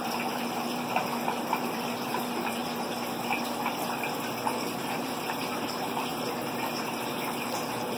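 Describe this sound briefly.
Aquarium water circulation: water running and trickling steadily through the filtration and a hang-on breeder box, with a steady low hum underneath.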